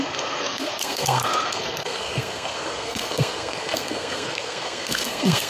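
Woven bamboo fish trap being handled as its funnel cone is fitted into the basket: scattered sharp clicks and light clatter of bamboo slats, the densest cluster about half a second in, over a steady background hiss.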